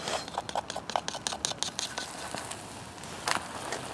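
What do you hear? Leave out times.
Birch-twig fire crackling in a small wood-burning camp stove under a cast iron skillet of omelette, with scattered sharp pops.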